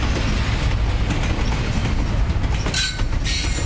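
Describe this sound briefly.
Double-stack intermodal well cars of a long freight train rolling past at track speed: a loud, steady rumble of steel wheels on rail with repeated clicking over the rail joints. A few brief high-pitched wheel squeals come and go.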